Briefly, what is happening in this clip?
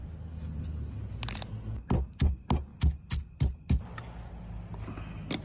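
A cleaver chopping chicken on a wooden chopping block.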